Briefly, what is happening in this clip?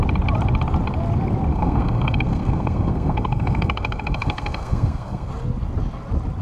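Wind buffeting the camera microphone on an open boat in choppy water, a loud steady rumble.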